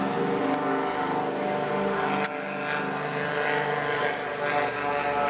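Aircraft engines running, a loud steady drone made of many evenly spaced tones, with two short clicks about a half and two and a half seconds in.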